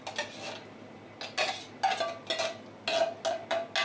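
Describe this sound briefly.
A metal spoon scraping and knocking against a tin can as crushed pineapple is spooned out of it, a string of separate clicks and knocks.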